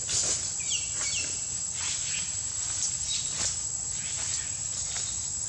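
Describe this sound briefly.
Insects droning in a steady high pitch.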